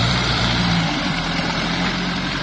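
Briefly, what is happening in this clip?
Kubota farm tractor's diesel engine working under heavy load, its revs rising and falling, as the tyres churn through deep paddy mud and water.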